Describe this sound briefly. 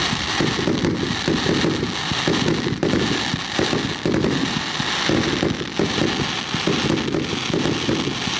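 Aerial fireworks display: a dense, unbroken run of bangs and crackling star bursts.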